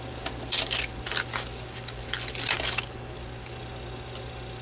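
Small adhesive-backed paper die-cuts being peeled off a clear plastic liner and handled: a run of light clicks and crinkling rustles over about the first three seconds.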